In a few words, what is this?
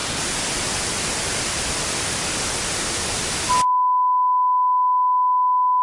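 test tone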